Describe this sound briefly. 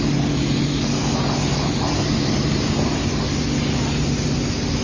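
High-pressure lance of a self-service car wash spraying rinse water onto a car: a steady hiss of spray over the even hum of the pressure pump.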